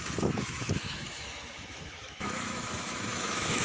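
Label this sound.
vehicle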